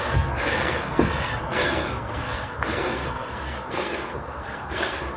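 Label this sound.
breathing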